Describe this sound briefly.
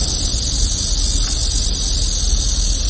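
Steady, high-pitched chorus of insects with a low rumble underneath.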